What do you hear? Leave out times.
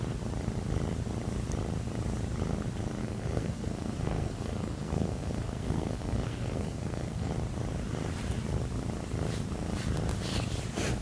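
Kitten purring steadily, a soft low rumble.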